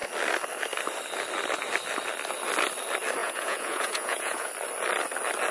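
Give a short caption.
Horse walking on a paved road: a steady jostling clatter of hoofbeats and handling noise from a camera carried on horseback.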